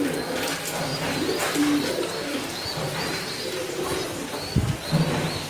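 Domestic pigeons cooing, repeated low warbling coos, with a brief thump about five seconds in.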